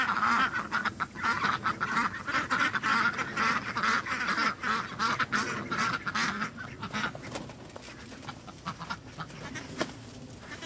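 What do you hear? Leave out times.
A flock of domestic ducks quacking in a loud overlapping chorus, the clamour of ducks waiting to be fed.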